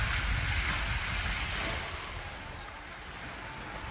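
Small sea waves washing onto a rocky, pebbly shore, with wind buffeting the microphone; the sound is strongest in the first two seconds and then eases off.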